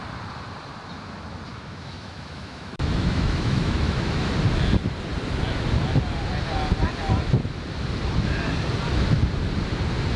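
Wind and breaking surf on a lakeshore: a quieter stretch of wind at first, then, about three seconds in, an abrupt jump to much louder gusty wind buffeting the microphone over the waves.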